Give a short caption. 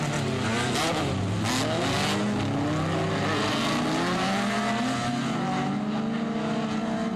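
A pack of autocross race cars at full racing speed on a dirt track, several engines heard at once, each revving up and dropping back through the gears.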